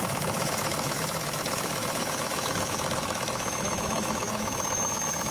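Small model steam boat engine running steadily close by, a fast, even ticking beat, with a faint high thin tone joining in the second half.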